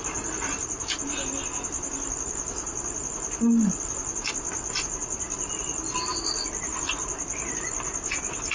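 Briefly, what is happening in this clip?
Steady high-pitched chirring of crickets, with scattered soft clicks and smacks of two people eating rice and chicken curry by hand from plates.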